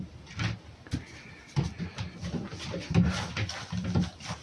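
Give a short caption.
A red fox and a cat play-fighting on a wooden kennel.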